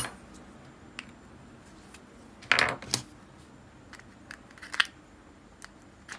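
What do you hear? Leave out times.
Metal parts of an Abu Garcia Ambassadeur 5500C baitcasting reel clinking and clicking as they are handled and set down on a wooden table during disassembly: scattered sharp taps, a few of them louder.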